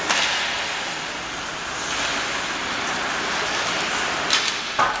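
Ice hockey game heard from the stands: a steady wash of rink noise, with sharp clacks of stick and puck about a third of a second in and twice near the end.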